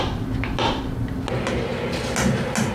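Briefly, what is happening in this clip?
Chef's knife slicing a banana on a plastic cutting board.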